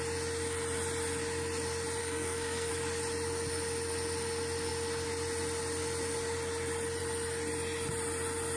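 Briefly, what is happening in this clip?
Steady machine hum with one held tone, unchanging throughout, and a faint click or two.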